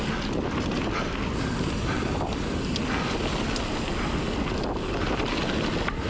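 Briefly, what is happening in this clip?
Wind buffeting the microphone of a helmet or body camera on a Fezzari La Sal Peak mountain bike rolling fast down a dirt trail, with a steady low rush of wind and tyre noise. Frequent small clicks and rattles from the bike run through it.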